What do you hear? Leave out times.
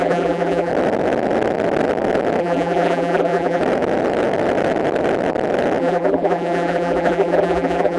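Kawasaki ER-6n's parallel-twin engine running at steady highway cruising speed, mixed with wind rushing over the action camera's microphone. A loud, steady, muffled noise that does not change.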